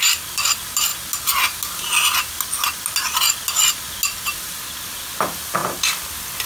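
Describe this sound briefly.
Metal spoon stirring corn, mushrooms and mayonnaise in a stainless steel pan.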